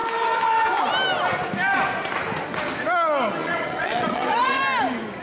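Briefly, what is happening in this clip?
Wrestling crowd shouting and yelling, several voices overlapping.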